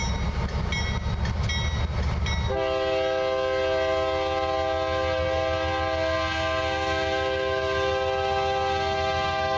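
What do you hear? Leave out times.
Air horn of a GE AC4400CW diesel locomotive sounding at close range over the deep rumble of its diesel engine as it passes.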